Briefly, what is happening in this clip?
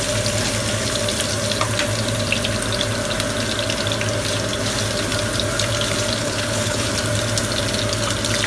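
Curry leaves and green chillies sizzling in hot mustard oil in a frying pan, being fried until crisp, with a steady hum underneath.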